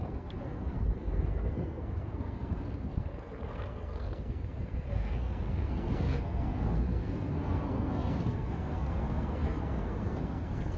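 Steady city street noise: a low rumble of traffic mixed with wind on the microphone.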